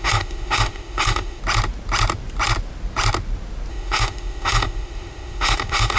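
Airsoft gun firing single shots, each a sharp mechanical click, about two a second. Near the end a quicker string of shots follows, about six a second.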